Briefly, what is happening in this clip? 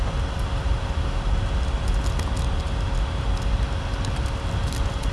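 Steady low hum of room background noise, with scattered runs of faint clicking from keys being typed on a computer keyboard.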